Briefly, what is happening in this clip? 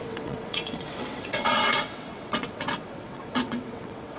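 Metal parts of M777 howitzer pull-back equipment being handled and packed into a wood-lined transport box: scattered clanks, clinks and knocks of metal on metal and wood.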